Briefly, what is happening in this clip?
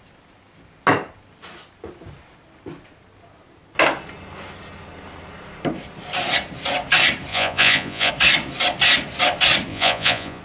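Spalted taraire being worked by hand with an abrasive tool, giving rubbing, rasping strokes on wood.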